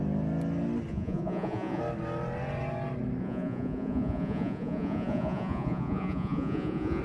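Car engine revving hard at high rpm, bouncing off its rev limiter, with the pitch rising and falling as the car drifts, while the spinning rear tyres squeal.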